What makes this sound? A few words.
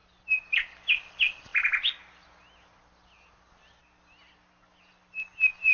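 bird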